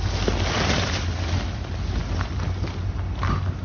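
Leaves of a coffee plant rustling as they are let go, then footsteps on a gravel path, over a steady low hum. The rustling is loudest in the first two seconds.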